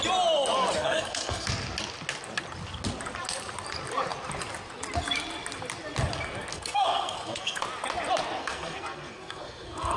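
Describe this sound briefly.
Table tennis ball clicking off the paddles and the table in quick exchanges, coming in several runs of sharp clicks. Voices speak at intervals in between.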